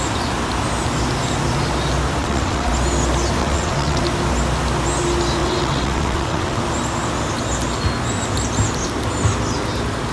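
Outdoor ambience: a steady low background rumble with faint birds chirping in the distance, and a few small faint clicks in the second half.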